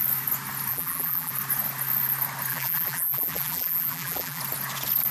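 Outdoor pond ambience from a fixed microphone: a steady low hum under a faint hiss, with scattered soft ticks and clicks.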